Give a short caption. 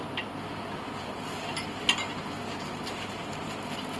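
A few light knocks and clicks from wooden pinblock parts being handled and set in place.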